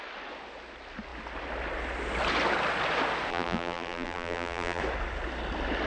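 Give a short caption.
Ocean surf washing onto a sandy beach.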